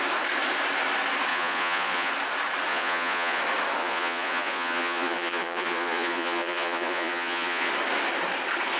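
Model train running along the track: a steady rolling rattle of wheels on rail, with a few faint clicks.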